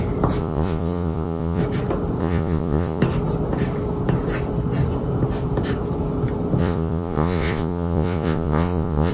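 A black pencil writing block letters on paper: quick, faint scratching strokes, several a second, with small pauses between letters.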